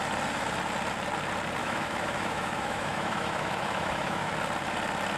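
Table saw running at a steady speed: a constant whir with a low hum beneath, briefly broken right at the start.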